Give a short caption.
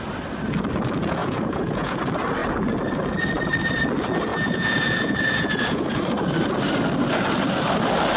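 Boeing 767-300 jet engines at low power on final approach and flaring over the runway: a steady rush.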